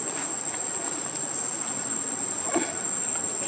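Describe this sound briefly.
Steady high-pitched drone of insects, crickets or cicadas, with a faint even background hiss.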